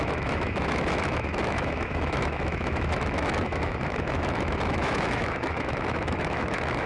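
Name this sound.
motorcycle engine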